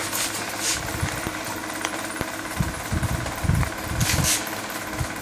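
Soft, irregular low thumps and rubbing as a hand pats and rubs a basset hound's belly, bunched in the second half, with a few faint clicks.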